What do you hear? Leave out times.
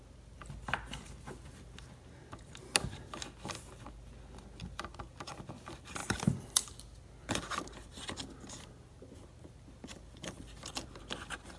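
Scissors snipping through a plastic wire-protector sleeve around a refrigerator door's wire harness: scattered sharp snips and clicks with handling rustle between them.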